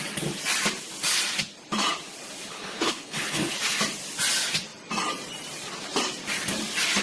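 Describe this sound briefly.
Disposable plastic cup making machine running.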